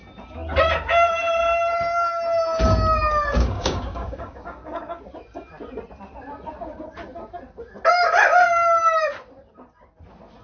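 Roosters crowing twice: a long crow about half a second in that holds its pitch and falls at the end, and a shorter crow near the end, with hens clucking softly in between. A few low thumps come during the first crow.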